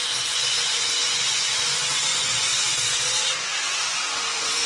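Steady hissing noise of a metalworking machine or power tool at work, with a faint steady hum under it. The sound changes slightly about three and a half seconds in.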